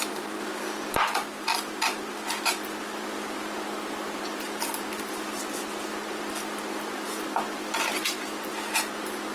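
Chinese cleaver cutting through a cooked whole chicken and knocking against the cutting board. A sharp knock about a second in is followed by a few quicker taps, and another cluster of taps comes near the end.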